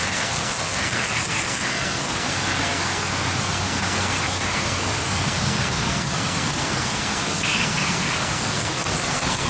Sunday in the open countryside
Sunday afternoon in the open countryside, airy and calm.